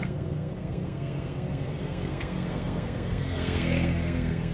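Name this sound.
vehicle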